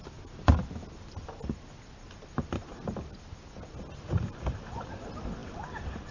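Irregular hollow knocks and thumps of a plastic kayak hull and paddle as someone boards a kayak in shallow boggy water, the loudest about a second in, over light rustling and sloshing.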